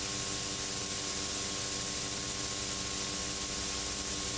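Steady hiss with a faint hum underneath: the background noise of a VHS tape transfer. No other sound stands out.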